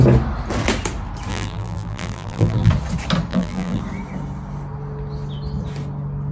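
Scattered knocks and taps on wooden porch floorboards, from a wooden stick and footsteps. A steady low hum starts about four seconds in.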